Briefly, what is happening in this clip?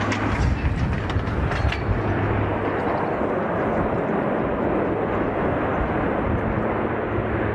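Airbus A380 airliner's four jet engines running loud and steady.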